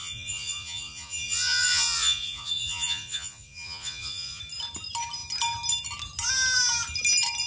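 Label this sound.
goat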